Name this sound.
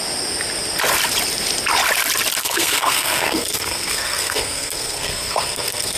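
water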